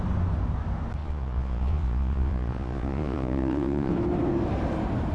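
Road traffic: a steady low rumble of cars running along the street, with one vehicle's engine note rising and falling about three and a half seconds in.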